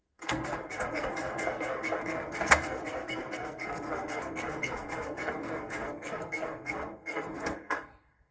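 John Deere 4450's turbocharged six-cylinder diesel being started from cold, turning over in an even rhythmic chug of about four to five beats a second, with one sharp click about two and a half seconds in. The sound cuts off suddenly near the end.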